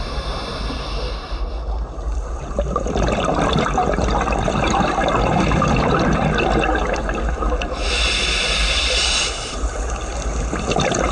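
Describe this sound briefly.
Scuba diver breathing through a regulator underwater.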